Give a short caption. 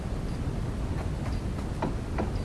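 Pheasant pecking at feed: irregular sharp taps and clicks, a few at a time in clusters, over a steady low background noise.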